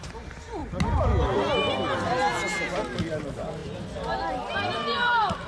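Footballers shouting calls to one another across the pitch, several voices overlapping, with a sharp thump about half a second in.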